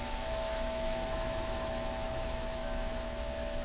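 Steady meditation drone of several sustained, bell-like tones held at an even level; a new, stronger tone comes in about half a second in.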